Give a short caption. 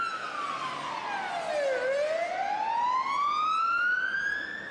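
Scania fire engine's two-mode siren.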